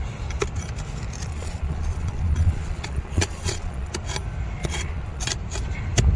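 Scattered sharp clicks and scrapes of a hand digging tool striking and working basalt around a nodule. The clicks come more often in the second half, over a steady low rumble.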